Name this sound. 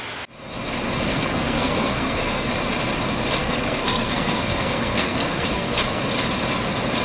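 canning machinery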